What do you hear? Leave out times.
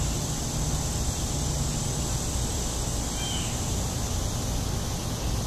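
Outdoor insect chorus.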